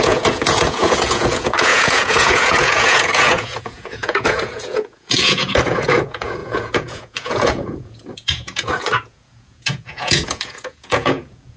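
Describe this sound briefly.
Toy packaging being torn and crinkled open.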